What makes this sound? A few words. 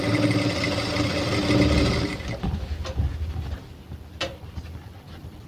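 sewing machine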